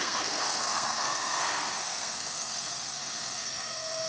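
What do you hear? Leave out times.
8000 PSI waterjet cutting fibreglass duct liner.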